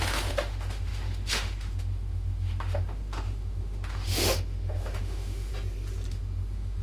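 Plastic-bagged items being handled and set down on a glass desk, with small clicks and one brief crinkle of plastic about four seconds in. A furnace's blower hums steadily underneath.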